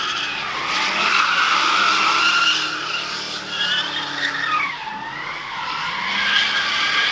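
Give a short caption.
Car tyres squealing almost without a break as a car spins donuts, the squeal wavering up and down in pitch.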